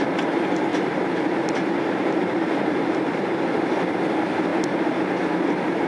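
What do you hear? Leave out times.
Steady cabin noise of a Boeing 767-300 airliner in descent, heard from a seat behind the wing.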